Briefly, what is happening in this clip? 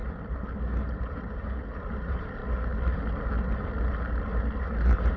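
Wind rushing over the microphone of a camera riding on a moving road bicycle, with a steady low rumble of tyres on asphalt.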